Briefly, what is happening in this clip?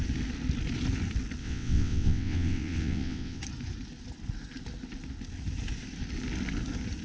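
Mountain bike riding down a dirt forest trail: the tyres rumble and crackle over dirt and leaves, and the bike rattles over bumps.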